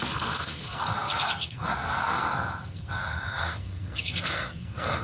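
A man breathing hard after exertion, a few faint, drawn-out breaths one after another.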